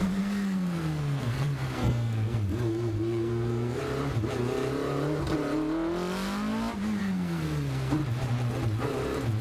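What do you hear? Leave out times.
Onboard sound of an open-cockpit racing sports car's engine, revving up and dropping back again and again as the car accelerates, brakes and changes gear through a slalom course.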